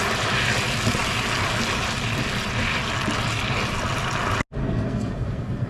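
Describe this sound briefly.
Asparagus spears sizzling in a nonstick frying pan.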